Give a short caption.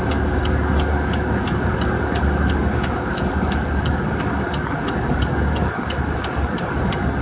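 Low steady hum of a stopped car heard from inside the cabin.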